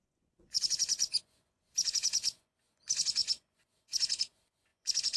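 Bird chirping: five quick bursts of rapid, high chirps, each about half a second long and about a second apart.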